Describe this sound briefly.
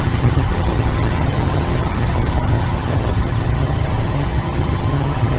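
Train horn sounding a long blast, a longer one, a short one.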